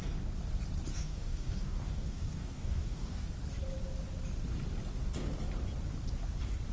New road into Saemangeum wetland area, inside Saemangeum seawall - Steel fence across wetland
Inside the Saemangeum seawall, a 7ft steel sheet wall runs beside new roading into the tidal wetland.
Jeollabuk-do, South Korea, 4 May 2017